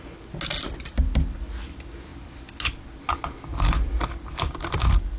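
Irregular light metallic clicks and taps, about a dozen over several seconds, from a lock and lockpicking tools being handled.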